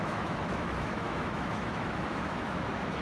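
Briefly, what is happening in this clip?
Steady background hiss with a low rumble, even throughout, with no distinct knocks or other events.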